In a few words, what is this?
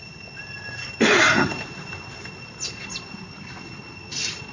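monkey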